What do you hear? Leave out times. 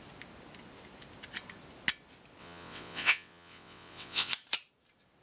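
Small metal parts of a field-stripped .380 pocket pistol being handled and fitted back together: scattered sharp clicks and clacks of the slide and frame and parts against the tabletop, some in quick clusters.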